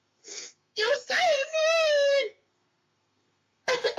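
A woman crying: a short breath about half a second in, then sobbing that turns into one long, wavering wail lasting about a second and a half. A fresh sob starts just before the end.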